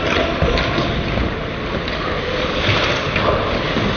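Steady rush of wind on a helmet-mounted camera microphone as the wearer skates across an ice hockey rink, with a few faint clicks.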